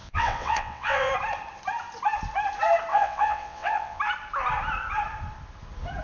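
Hounds baying: a quick run of short, pitched yelping calls, several a second and partly overlapping from more than one dog, with a brief lull about six seconds in before a few more calls.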